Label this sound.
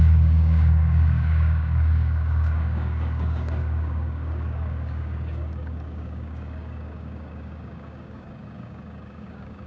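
airplane engine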